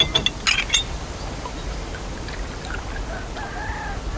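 A rooster crowing faintly in the second half, over quiet outdoor ambience, after a few sharp clicks near the start.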